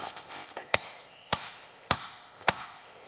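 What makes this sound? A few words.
axe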